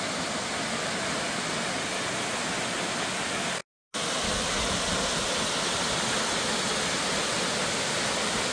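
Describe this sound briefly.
A waterfall's steady rush of falling water, an even wash of noise with no pauses in the flow.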